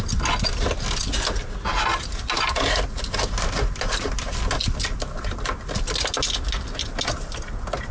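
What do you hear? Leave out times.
Hands pushing a seat air pump, its air lines attached, back into its place under a car seat: a run of small clicks, rattles and knocks.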